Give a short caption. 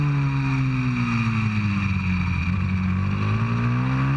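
190cc pit bike's single-cylinder four-stroke engine at full racing pace, its pitch climbing under acceleration and sinking off the throttle into corners again and again, with several sudden short drops in pitch. Wind rushes over the microphone throughout.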